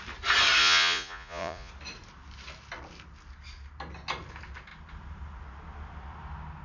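A steel floor jack and jack stands being handled under a car as it is let down: a loud scraping clatter of metal about half a second in, then scattered metal clicks and knocks over a low steady hum.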